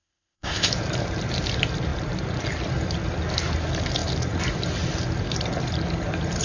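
Water from a handheld sink sprayer running over a scalp and splashing into a washbasin during a final rinse, steady with small scattered drips and spatters. It starts suddenly just under half a second in, after complete silence.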